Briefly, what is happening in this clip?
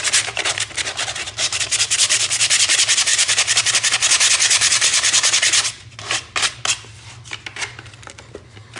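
Sandpaper rubbed by hand along the edges of pine boards to smooth them: scratchy back-and-forth strokes.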